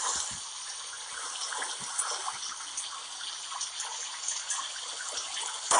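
Movie-soundtrack rain and rainwater rushing along a street gutter into a storm drain: a steady hiss of running water. A short, loud hit comes just before the end.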